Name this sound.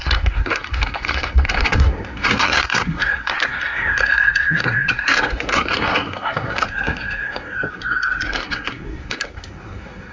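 baking tray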